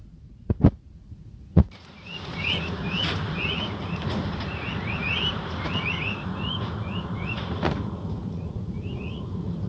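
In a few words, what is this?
peachick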